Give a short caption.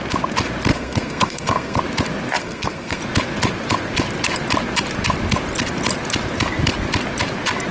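Pestle pounding red chilies and coarse salt in a stone mortar.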